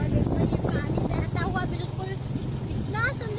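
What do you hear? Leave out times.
Motorcycle engine running at a steady speed while riding, with wind buffeting the microphone.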